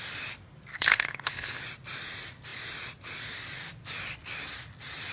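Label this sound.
spray can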